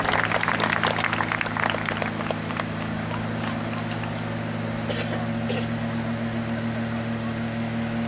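Audience applause dying away over the first two or three seconds, leaving a steady low hum with a few steady low tones.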